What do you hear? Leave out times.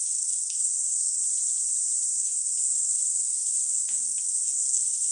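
Cicadas singing in a steady, high-pitched chorus.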